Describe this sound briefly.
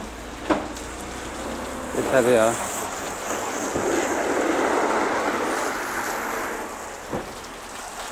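Long-handled wash brush scrubbing the wet, soapy painted cab of a truck, with a few sharp knocks along the way.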